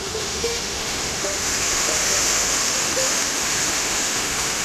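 Sliced onion and bell peppers sizzling in oil in a hot stainless steel skillet as they are stirred with a wooden spatula: a steady hiss that grows a little louder over the first couple of seconds.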